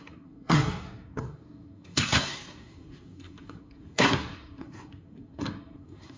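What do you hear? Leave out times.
Glass jars and their plastic lids knocking and clinking against a stainless steel counter as the jars are capped, set down and picked up: a string of about nine separate knocks.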